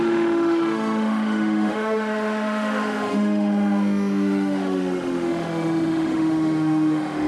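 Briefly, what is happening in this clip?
Kawasaki Ninja H2R's supercharged inline-four running hard on a rear-wheel dyno. Its pitch climbs steadily.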